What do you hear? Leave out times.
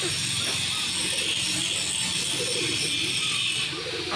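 Continuous crackling, rustling noise with low, wavering bird coos repeating underneath.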